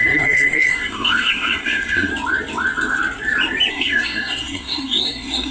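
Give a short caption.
White-rumped shamas calling: a busy, unbroken run of chirps, rattling phrases and whistles.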